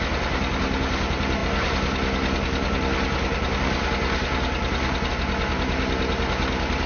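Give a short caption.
John Deere two-cylinder tractor engine running steadily under load, pulling a one-row forage chopper that is cutting corn and blowing it into the wagon, the chopper running along with it.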